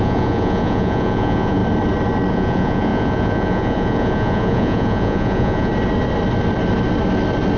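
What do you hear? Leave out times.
Helicopter cabin noise in flight: a loud, steady engine and rotor din with a few steady high whining tones on top, heard from inside the cabin.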